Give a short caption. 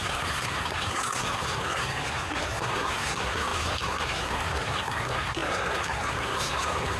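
A creek running steadily and faintly, with scattered small clicks and a low steady hum beneath it.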